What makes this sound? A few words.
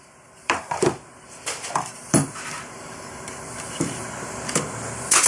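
nail gun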